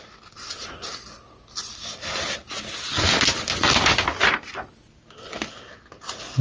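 Paper rustling as a comic's pages are turned, a short flurry of rustles and flicks about three and a half seconds in after quiet handling.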